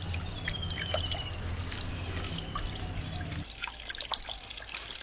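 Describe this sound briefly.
Water trickling and dripping off wet tomatoes, with light clicks and knocks as the tomatoes are handled in woven bamboo baskets.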